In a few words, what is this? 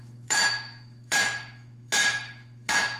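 hammer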